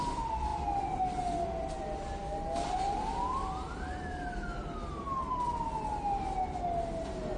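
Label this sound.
siren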